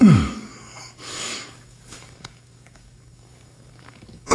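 A man's effortful breathing and grunts while pushing a resistance-band bar out in a triceps extension: a short grunt falling in pitch near the start, a soft breath about one and a half seconds in, and a louder falling grunt near the end. A few faint clicks come in between.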